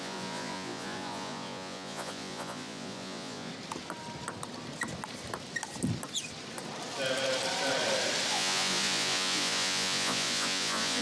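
Table tennis ball clicking off paddles and table in a quick rally, a run of sharp ticks, followed from about six and a half seconds in by the crowd applauding and cheering as the point ends, louder than the rally.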